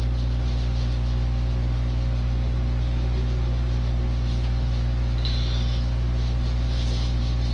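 Steady low electrical hum with a faint hiss over it, the room tone of an interview-room recording, with a faint short rustle about five seconds in.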